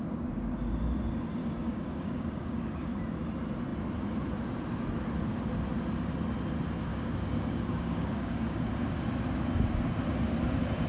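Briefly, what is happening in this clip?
Endeavour diesel railcar set pulling out and passing close by.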